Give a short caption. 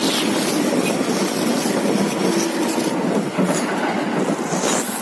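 A JR 205-series electric commuter train passing close by, a steady rumble and clatter of its wheels on the rails.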